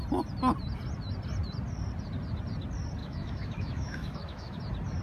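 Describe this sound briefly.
Steady low rush of large typhoon swell breaking on a sandy beach.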